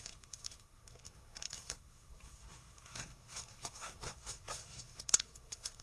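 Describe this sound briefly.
Upper Deck hockey card box and its foil packs being torn open and handled: irregular crinkling and tearing in short bursts.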